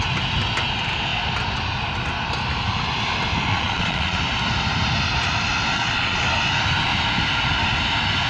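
A steady, distant engine drone with several evenly spaced tones that sag slowly and rise again near the end, over a low rumble of wind on the microphone.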